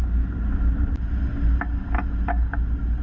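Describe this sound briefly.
Wind rushing and buffeting over the microphone of a camera mounted on a hang glider's wing in flight, with a flight variometer chirping in short high beeps, some rising in pitch, that come in irregular runs as the glider works the ridge lift.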